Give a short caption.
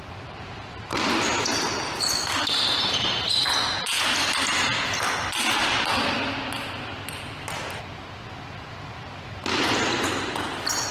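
Table tennis rallies: the plastic ball clicking back and forth off the rackets and the table in quick exchanges, echoing in a large hall, with short high squeaks between the hits.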